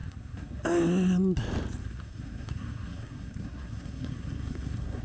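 Harley-Davidson Sportster 883 SuperLow's air-cooled V-twin running steadily at low engine speed while the bike creeps along in traffic, a low, even rumble of firing pulses.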